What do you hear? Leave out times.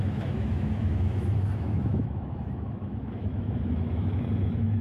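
Urban street traffic: car engines running and passing, a steady low hum.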